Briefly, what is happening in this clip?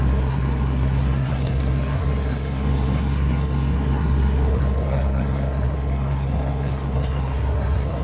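Car engine idling: a steady, loud, low drone.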